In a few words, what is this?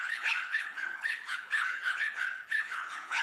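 dog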